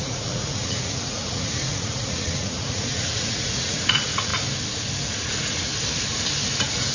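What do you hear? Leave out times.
Mutton pieces frying in ghee in a steel pot, sizzling steadily. A slotted spoon stirs the meat.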